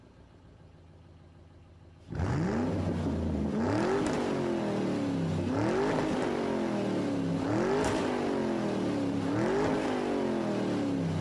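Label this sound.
motorcycle engine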